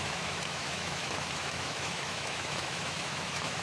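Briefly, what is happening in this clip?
Steady rain falling, an even hiss with a few faint scattered drop ticks.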